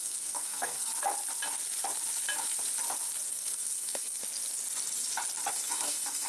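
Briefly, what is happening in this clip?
Butter sizzling in a metal pan as chopped almonds, pistachios and raisins fry in it, a steady high hiss.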